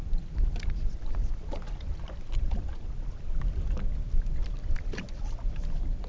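Wind rumbling on the microphone and water slapping against the hull of a bass boat, with scattered light clicks and taps.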